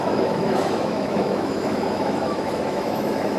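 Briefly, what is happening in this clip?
Steady background din of a busy hawker food centre: indistinct crowd chatter over a constant mechanical hum, with a few faint clinks of cutlery.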